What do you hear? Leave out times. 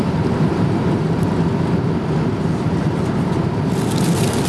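Steady low drone of an Airbus A350-900's cabin in flight: engine and airflow noise.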